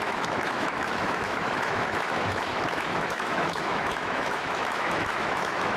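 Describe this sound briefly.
Large concert-hall audience applauding, a steady dense wash of many hands clapping with no letup.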